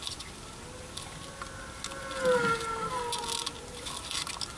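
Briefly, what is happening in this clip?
Close-up handling sounds of hand-stitching leather: irregular small clicks and ticks of needles and thread being pulled through the leather.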